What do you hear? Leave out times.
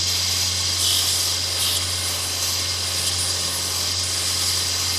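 A handheld rotary tool with a carbide burr runs with a steady whine while grinding into an olive-wood spoon.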